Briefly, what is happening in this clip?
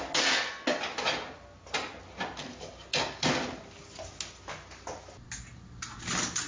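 A poodle rummaging on a kitchen counter, its nose and paws knocking and rattling hard objects there: a quick run of sharp clicks and clatters.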